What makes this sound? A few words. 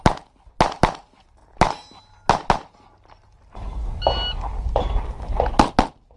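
handgun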